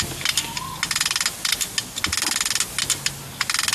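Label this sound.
table saw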